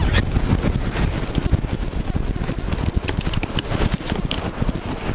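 Wind buffeting the microphone aboard a heeled sailboat under way, over the rush of water along the hull, with many small rustles and knocks close to the microphone.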